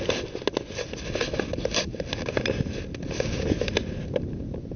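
Wind buffeting an outdoor microphone, a low rumble, with many scattered crackling clicks throughout.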